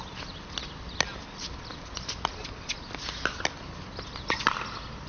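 Pickleball rally: paddles striking the hard plastic ball, a string of sharp pops roughly once a second, some in quick pairs, with footsteps on the court.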